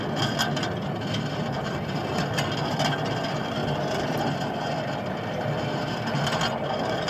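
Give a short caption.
Miniature railway locomotive's engine running steadily as the train rolls along the small-gauge track, with scattered clicks from the wheels on the rails.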